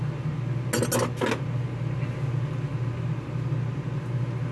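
Three or four quick clicks and clinks of small hard objects being handled, about a second in, over a steady low hum.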